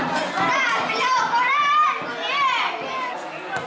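High-pitched voices shouting and calling, their pitch rising and falling steeply, over a haze of background noise.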